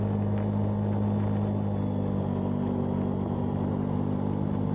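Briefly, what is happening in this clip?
Engine of a road vehicle running steadily under way.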